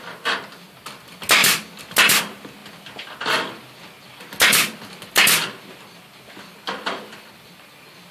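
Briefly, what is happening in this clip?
Pneumatic staple gun firing staples into a wooden frame to fix chicken wire.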